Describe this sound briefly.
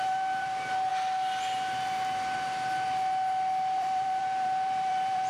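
Railway level-crossing warning alarm sounding a steady high tone, over the rumble of trains on the tracks.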